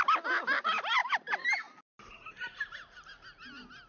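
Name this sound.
laughter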